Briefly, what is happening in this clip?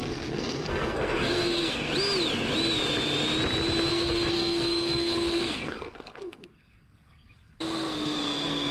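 Electric ducted fan of an Avanti V3 RC jet whining over a steady rush of air, its pitch rising and falling with the throttle. There are several throttle bursts.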